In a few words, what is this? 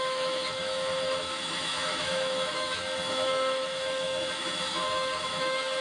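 CNC machine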